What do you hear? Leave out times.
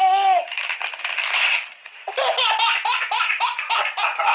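Baby laughing hard.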